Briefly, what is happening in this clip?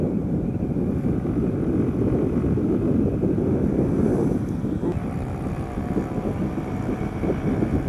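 Steady wind rush on the microphone of a GY6-engined Honda Ruckus scooter riding at speed, with its engine running underneath.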